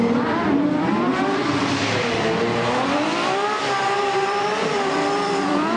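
Race car engines revving up and down as they are driven hard through corners, the pitch rising and falling repeatedly.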